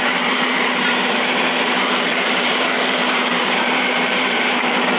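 Steady, loud hiss of a fire hose nozzle spraying water onto smouldering debris, over a constant low hum.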